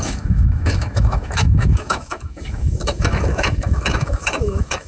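Irregular clicks and knocks of hands working the latches of a light airplane's engine-cowling oil access door and reaching in for the dipstick, over a low rumble.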